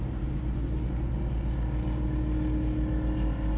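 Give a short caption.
Steady low engine and road rumble heard from inside a moving Ford Mustang's cabin.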